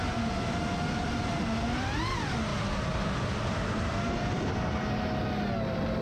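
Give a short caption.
An FPV quadcopter's brushless motors and 5.5-inch propellers whining. The pitch rises and falls with the throttle.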